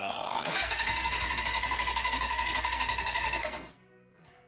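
1980 Suzuki GS550's electric starter cranking the four-cylinder engine. A whine rises as the starter spins up, then the cranking holds steady with fast, even pulsing for about four seconds and stops abruptly without the engine catching. The bike will not start; the owner blames an electrical ignition fault.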